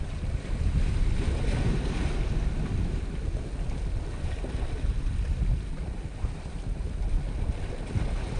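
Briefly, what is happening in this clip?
Sea waves washing and splashing over shoreline rocks, under heavy wind buffeting the microphone with a steady low rumble.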